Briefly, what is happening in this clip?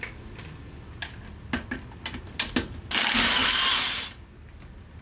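Cordless impact wrench hammering the lug nuts off a car wheel.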